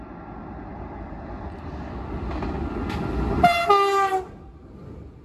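Double-deck TER electric train approaching, its rolling noise growing steadily louder. About three and a half seconds in it gives a short horn blast of under a second on two tones as it comes close, and the rumble drops away quickly after it passes.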